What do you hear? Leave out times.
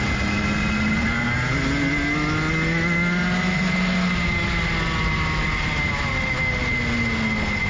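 Rotax Max Junior 125cc two-stroke kart engine heard onboard, its pitch climbing and dropping again and again as the kart accelerates and backs off around the circuit, with a steady high whine underneath.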